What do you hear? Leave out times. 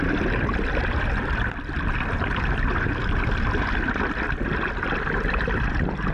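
Steady rushing of river water heard underwater through a submerged camera, with an even hiss that is strongest in the upper middle range.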